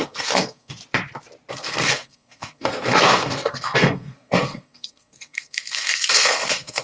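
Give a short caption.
Packaging crinkling and tearing in irregular bursts as a box of 2016-17 Upper Deck SP Authentic hockey cards is opened and its wrapped packs are lifted out.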